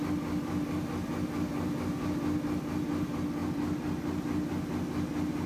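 Diesel generator set running steadily at about 1800 rpm with no load on it: a steady tone over a low, even pulsing.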